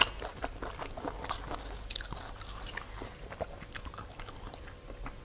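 Close-miked chewing of shrimp: a dense run of wet, crackly mouth sounds and small clicks.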